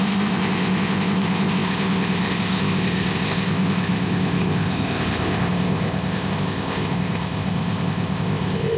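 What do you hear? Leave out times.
Kubota rice combine harvester's diesel engine and threshing machinery running steadily while it cuts rice.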